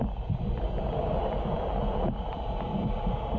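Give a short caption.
Muffled, steady underwater rumble and gurgling of moving water, as heard through a submerged camera, with small scattered ticks.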